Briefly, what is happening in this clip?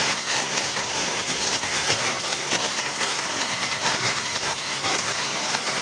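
Small hailstones falling steadily onto wet asphalt and brick paving: a dense, even hiss made of countless tiny ticks, with no let-up.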